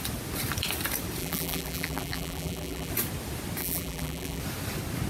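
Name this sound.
paper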